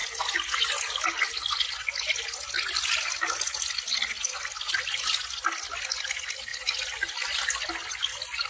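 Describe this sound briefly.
Thin streams of water pouring from bamboo spouts into a small pond: a continuous trickling splash with many small drips and plops.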